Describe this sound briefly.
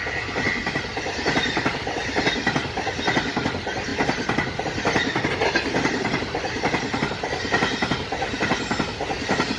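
The Ghan's stainless-steel passenger carriages rolling past close by, the wheels clicking in a steady rhythm under a constant high ring.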